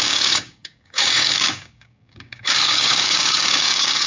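Cordless impact driver hammering on a tight strut bolt that holds the brake line bracket, in three bursts: one stopping about half a second in, a short one a moment later, and a long one from about two and a half seconds in. The bolt is being run back in and out to free it.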